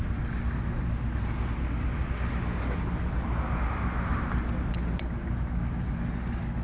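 Steady low engine rumble, with a pair of short sharp clicks about five seconds in.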